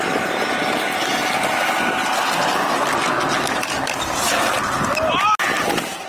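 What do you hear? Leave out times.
Skateboard wheels rolling on concrete, with repeated sharp clacks of boards hitting and grinding along a concrete ledge.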